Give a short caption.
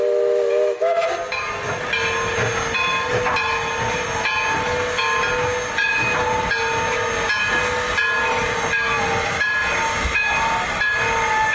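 East Broad Top #16's chime steam whistle blowing two long blasts, a short and a long: the grade-crossing signal. Around the whistle the narrow-gauge Baldwin 2-8-2 locomotive hisses steam and rolls with its running noise.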